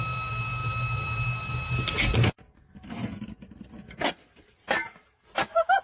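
A steady high whine over a low hum, ending in a brief loud clatter about one and a half seconds in. Then a stainless steel dog bowl knocking and scraping on tiled steps several times as a puppy slides down in it.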